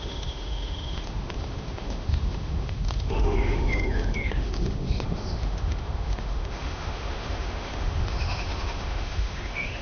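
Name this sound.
outdoor ambience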